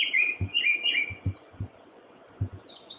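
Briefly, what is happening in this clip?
Small songbirds singing.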